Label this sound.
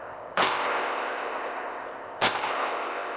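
pistol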